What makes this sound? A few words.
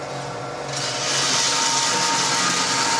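bandsaw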